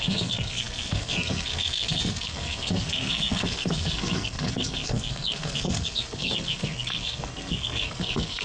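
A large flock of two-day-old ducklings (white Pekin, Rouen and white Muscovy) peeping nonstop, many short high chirps overlapping, with a few soft low bumps among them.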